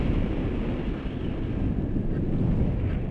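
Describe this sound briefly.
Wind rushing over an action camera's microphone in flight under a tandem paraglider.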